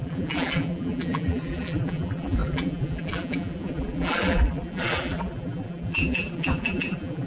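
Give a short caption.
Crockery and cutlery clinking on a kitchen counter while tea is made: scattered light taps and knocks.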